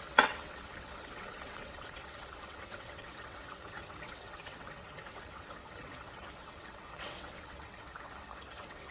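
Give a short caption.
Thin onion-tomato masala curry simmering in a kadhai over a gas flame, with a soft, steady bubbling.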